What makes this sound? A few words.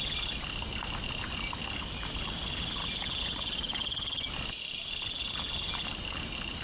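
insects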